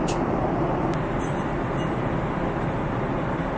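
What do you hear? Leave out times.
Steady cabin noise of a Boeing 777-300 airliner in flight: a constant low rumble and rush of airflow and engines.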